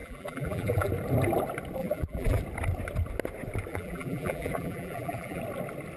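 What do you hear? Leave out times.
Muffled underwater sound from a scuba diver's regulator.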